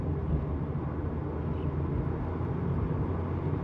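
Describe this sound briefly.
Peugeot 307 CC driving with its roof down: a steady low engine and road hum with wind, heard from inside the open cabin.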